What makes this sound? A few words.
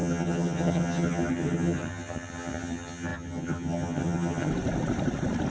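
air bubbles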